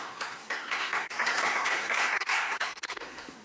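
Audience applause: a round of clapping that starts just after the beginning, swells, and dies away shortly before the end.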